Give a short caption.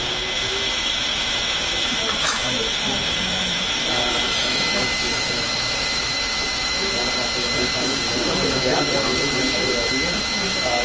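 A steady, loud mechanical hiss with several constant high whines over it, with muffled voices underneath.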